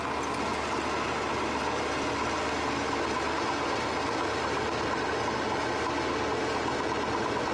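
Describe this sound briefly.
Small engine of a mini excavator's hydraulic power pack, running steadily while the digging arm is worked.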